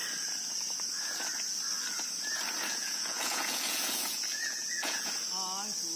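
Insects chirring steadily and high-pitched in the background, with short chirps now and then.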